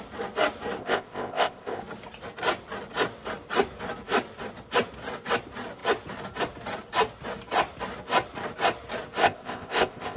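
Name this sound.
handsaw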